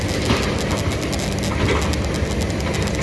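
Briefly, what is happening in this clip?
Heavy diesel construction machinery running steadily, with dense clattering and knocking throughout.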